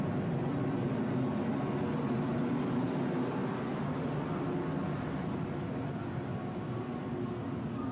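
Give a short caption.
Steady mechanical hum of a moored ship's deck machinery, running evenly with a low droning tone over a broad rush.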